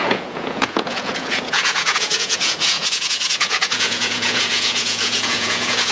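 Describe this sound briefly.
Wood being worked on a plywood stool seat in a string of short, abruptly changing pieces: wood rubbing and scraping, and a cordless drill driving screws into the plywood.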